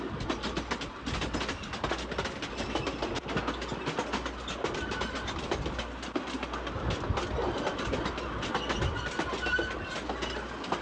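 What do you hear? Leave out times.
A moving train heard from aboard: a loud, dense, continuous clatter and rattle of wheels and coupling gear on the track.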